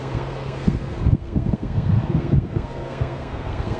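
A steady low mechanical hum, like a running fan motor, with irregular wind rumble on the microphone.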